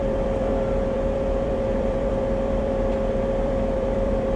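Steady hiss with a constant thin whine: electrical background noise in the inspection camera's recording, with no sound from an event.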